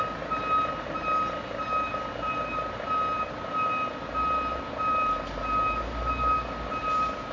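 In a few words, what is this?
reversing alarm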